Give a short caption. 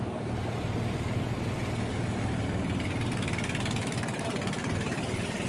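Boat engine running steadily while the boat travels along the water, a constant low drone.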